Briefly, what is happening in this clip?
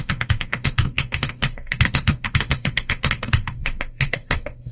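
Fast, continuous typing on a Redragon Ucal Max K673 mechanical keyboard fitted with Redragon Mint Mambo linear switches and PBT MOA-profile keycaps: a dense run of rapid keystrokes, with one brief pause late on.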